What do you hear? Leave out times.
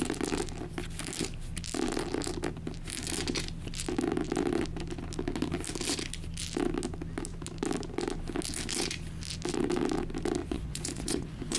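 A hand sweeping over a paperback book's paper cover and picking up a set of plastic six-sided dice: a run of short rustling scrapes and clicks.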